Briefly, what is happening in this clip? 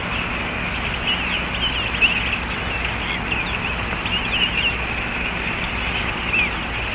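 Continuous chatter of many short bird chirps over a steady low hum.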